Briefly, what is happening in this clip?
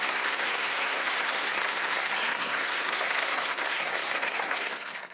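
Studio audience applauding steadily.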